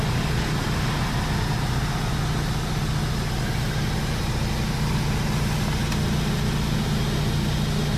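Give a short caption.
2016 Audi S3's turbocharged 2.0-litre four-cylinder idling, a steady low hum heard from inside the cabin.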